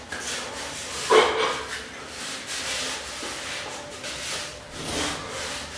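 Irregular rubbing and rustling of a person's body movement, hands and clothing brushing as they sign vigorously, with a louder brief noise about a second in and another near the end.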